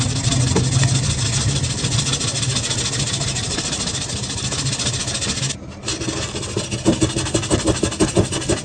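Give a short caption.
Sandpaper rubbed by hand on the steel parts of a TT-30 pistol in rapid back-and-forth strokes, stopping briefly a few times.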